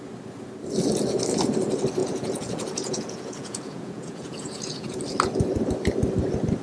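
Powdered sugar being shaken through a fine-mesh sieve: a soft, scratchy rustling that starts about half a second in and comes again in the second half, with a run of light taps near the end.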